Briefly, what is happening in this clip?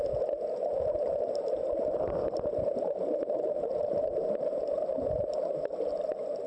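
Underwater sound heard through the camera's waterproof housing: a steady, muffled rushing drone, broken by irregular low thumps as water moves against the housing.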